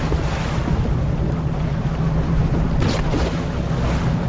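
Boat engine running steadily under wind and water noise, with a brief rush of noise about three seconds in.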